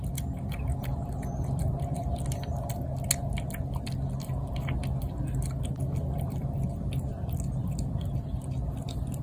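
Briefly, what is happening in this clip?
A cat chewing wet pâté cat food off a plate: a run of small, quick, wet clicks close to the microphone.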